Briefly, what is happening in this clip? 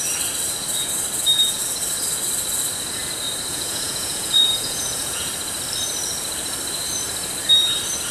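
Steady chorus of insects chirring.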